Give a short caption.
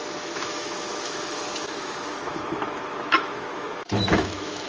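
Shredded cabbage and eggs frying in oil in a pan.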